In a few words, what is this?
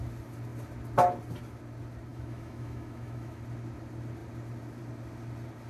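knock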